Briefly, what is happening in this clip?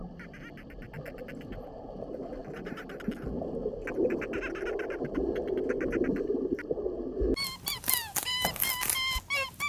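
Dolphins vocalising.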